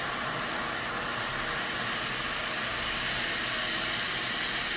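Steady, even hiss with a faint hum underneath, growing slightly louder about three seconds in.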